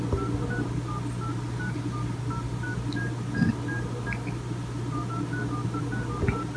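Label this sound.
telephone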